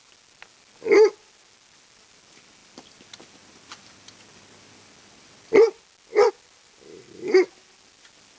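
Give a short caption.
Chesapeake Bay Retriever barking at a snake.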